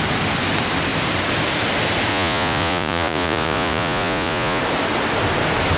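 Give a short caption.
Heavy thunderstorm rain pouring steadily.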